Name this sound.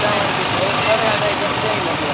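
rally car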